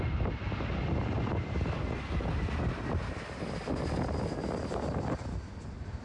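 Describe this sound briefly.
Airbus A321 jet engines whining as the airliner passes low overhead on final approach.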